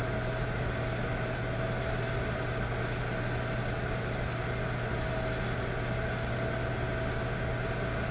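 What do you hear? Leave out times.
An electric fireplace running with a steady hum.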